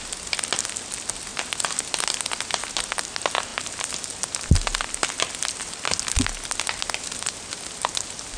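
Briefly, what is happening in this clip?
Sparse faint crackles and ticks from a small smouldering campfire.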